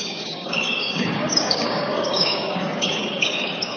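A basketball game in play: the ball bouncing on the court, with repeated short, high squeaks of sneakers on the floor and scattered knocks.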